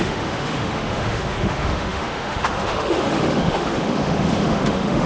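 Whitewater river rapids rushing over rock in a steady, even wash of water.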